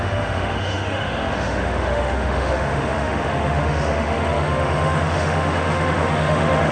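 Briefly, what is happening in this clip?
Indian Railways passenger coaches rolling slowly past on the rails with a steady rumble that grows louder as the WDP4D diesel locomotive at the rear draws near.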